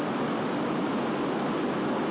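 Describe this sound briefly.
Propeller-driven bombers in flight, heard as a steady drone of piston engines with rushing air.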